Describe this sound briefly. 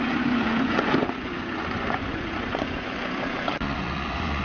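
Off-road vehicle engines working slowly over a rocky obstacle.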